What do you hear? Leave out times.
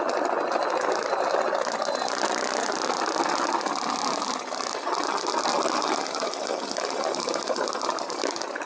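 Motorcycle riding through city traffic, heard through an action camera: a continuous fast rattle and buzz from vibration, mixed with engine and road noise.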